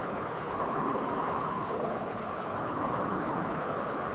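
Steady rushing water noise, rain falling with the canal's water, even and unbroken.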